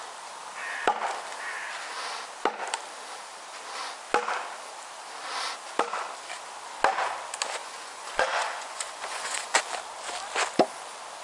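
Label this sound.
axe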